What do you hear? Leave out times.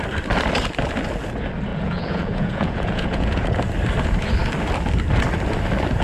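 Mountain bike ridden fast down a dirt singletrack: steady wind buffeting on the camera microphone, tyre rumble over the dirt, and scattered clatters and knocks from the bike over bumps.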